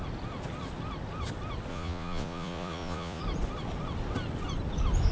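A bird calling in a quick run of short up-and-down notes, about four a second, which stops a little over halfway through. A brief higher call follows near the end, over low wind rumble.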